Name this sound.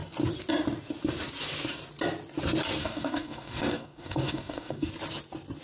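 dough kneading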